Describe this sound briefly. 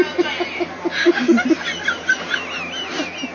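A puppy whining in a thin, high, wavering tone, while a person laughs in quick short bursts.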